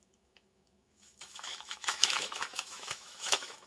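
Plastic crinkling and rustling in irregular bursts, starting about a second in, as a hand in a disposable plastic glove pinches shredded cheese out of its plastic bag and sprinkles it.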